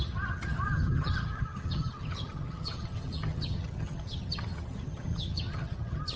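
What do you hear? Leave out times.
Birds chirping and calling.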